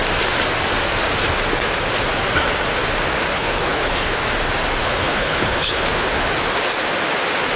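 Soft rustling and a couple of small crackles as moss and forest litter are handled and pressed down by hand, over a steady outdoor hiss.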